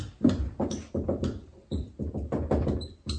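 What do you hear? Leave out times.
Dry-erase marker writing on a whiteboard: a run of short, irregular strokes with a few brief high squeaks.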